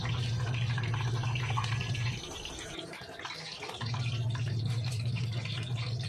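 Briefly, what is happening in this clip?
Breaded chicken patties frying in a pan of hot oil: a steady crackling sizzle.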